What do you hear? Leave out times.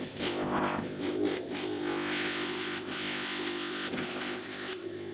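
Off-road dirt bike engine heard up close from the rider's helmet, revving up and dropping back again and again as the bike is ridden hard along a rough trail, with knocks and clatter from the bumps.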